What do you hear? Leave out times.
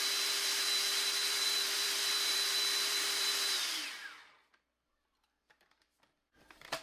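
Hamilton Beach food processor running on high, churning sheep's-milk cream into butter.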